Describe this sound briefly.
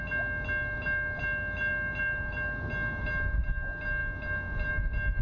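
Two steam locomotives, R class R761 and D3 639, running side by side toward the listener with a low rumble, while a steam whistle holds one long, unbroken chord of several tones.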